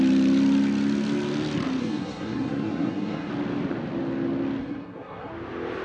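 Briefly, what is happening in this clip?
Arrinera Hussarya GT3's LS3 V8 racing engine at hard throttle as the car drives past, its note rising and dropping.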